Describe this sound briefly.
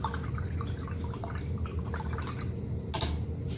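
A paintbrush being rinsed in a jar of water: small splashes and drips.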